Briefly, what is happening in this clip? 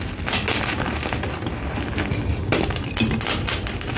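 Hands crushing and snapping blocks of dyed soft gym chalk (Jenny's Choice Soft): an irregular run of crunches and sharp snaps as the blocks break and crumble.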